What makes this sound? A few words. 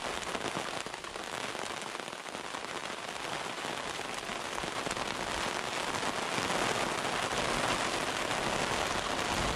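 rain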